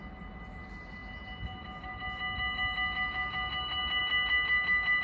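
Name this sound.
level crossing bell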